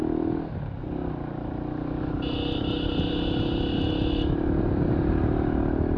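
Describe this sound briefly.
Cruiser motorcycle engine heard from the rider's seat on the move. Its revs climb and drop back several times as it shifts up.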